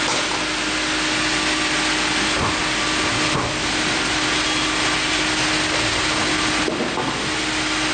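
Sawmill band saw and log carriage running: a loud, steady whirring noise with a constant hum underneath, broken by three sharp knocks about three seconds apart.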